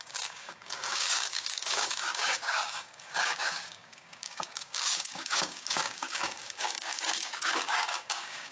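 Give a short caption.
Crisp baked phyllo pastry of a meat-filled börek crackling and crunching as a knife cuts through it on a wooden board, in repeated bursts of crunching.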